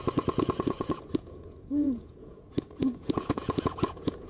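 Airsoft gun firing full-auto: a rapid burst of about a second, a second burst about three seconds in, then a few single shots near the end.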